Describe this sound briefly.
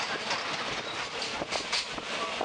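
Passenger train running, heard from inside the carriage at an open window: a steady rumble and rush of air, with scattered knocks from the wheels over the rail joints.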